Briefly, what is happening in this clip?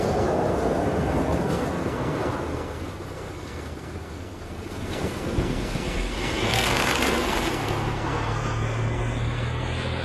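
RNLI Tamar-class lifeboat launching off its slipway into the sea.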